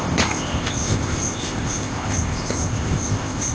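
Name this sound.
insect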